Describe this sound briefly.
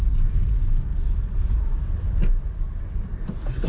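Car driving on a road, heard from inside: a steady low rumble of engine and road noise with a few scattered clicks and knocks.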